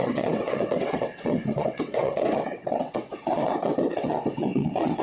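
Many fireworks and firecrackers going off at once, a dense, irregular run of overlapping pops and bangs.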